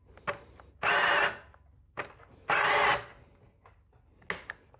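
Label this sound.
cordless drill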